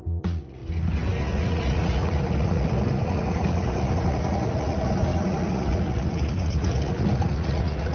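1970 Dodge Challenger T/A's 340 V8 with three two-barrel carburetors (Six Pack) running as the car drives slowly away, starting about half a second in.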